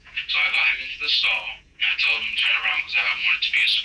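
Speech only: a voice speaking in a recorded police interrogation, sounding thin and tinny.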